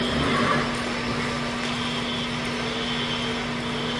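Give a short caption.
A steady mechanical hum and drone.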